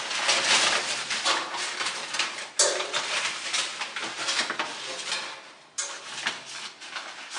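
Leaves of a tall potted plant rustling as it is handled, with light clinks and knocks against a metal plant stand; one sharp knock about two and a half seconds in.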